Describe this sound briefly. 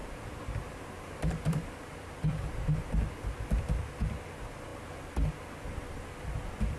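Typing on a computer keyboard: irregular keystrokes in short runs with brief pauses between them.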